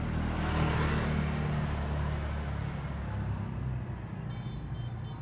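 A motor vehicle's engine passing close by on the street, loudest about half a second in and then fading away. From about four and a half seconds in there is a run of short high chirps.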